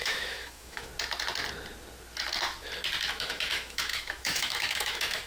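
Typing on a computer keyboard: quick runs of keystrokes with brief pauses between them.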